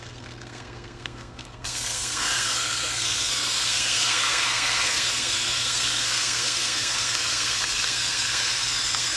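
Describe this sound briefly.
Marinated bonito pieces frying in hot avocado oil in a stainless steel pan.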